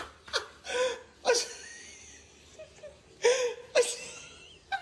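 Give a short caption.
A person laughing in a string of short chuckles, with brief pauses between them.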